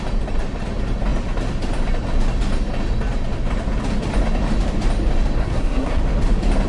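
A train running along the track: a steady rumble with faint clatter of wheels on rail, growing slightly louder.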